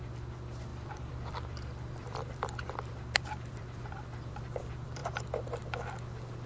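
Small clicks and soft rustles from a dog's collar and metal leash clip as the dog moves right against the camera, over a steady low hum. A quick run of clicks comes near the end.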